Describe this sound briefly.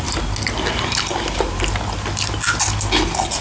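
Close-up crunching and chewing of crispy fried cheese balls, a steady run of small irregular crackles. A short pitched sound.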